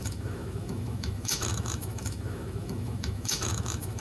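Small clicks and ticks of fingers moving a jumper wire between the pins of a headlight wiring connector, with two sharper clicks about one and a half and three and a half seconds in, over a steady low hum.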